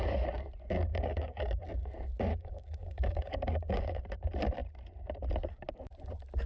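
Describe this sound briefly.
Underwater sound heard through a camera underwater: a steady low rumble of moving water, with a dense crackle of sharp clicks throughout.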